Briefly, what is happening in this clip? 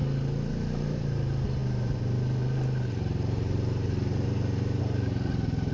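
Polaris RZR XP 1000 side-by-side's parallel-twin engine running as it drives along a dirt trail, the engine note rising and falling with the throttle, heard from inside the cab. The machine is brand new, on its break-in ride.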